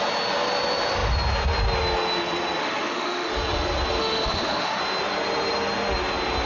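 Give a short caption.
Bissell CleanView Swivel Pet upright vacuum running steadily: a high motor whine over the rush of airflow, with irregular low thumps now and then.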